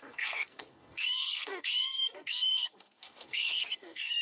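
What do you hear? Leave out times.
FoxPro 'Vermin Pest Control' rodent distress call.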